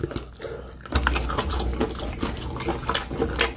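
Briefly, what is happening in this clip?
Close-miked mouth sounds of chewing grilled octopus.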